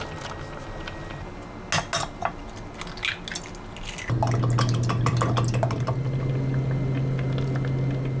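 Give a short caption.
A metal spoon clinks sharply against a cast-iron pot several times in stirring.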